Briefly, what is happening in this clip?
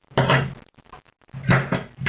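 Kitchen knife chopping garlic and red onion on a wooden cutting board.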